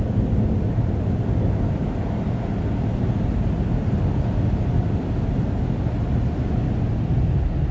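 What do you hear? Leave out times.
Touchless car wash's overhead air dryers blowing on a van, a steady low rumble heard from inside the van's cabin.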